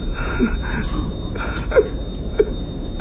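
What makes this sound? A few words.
human groan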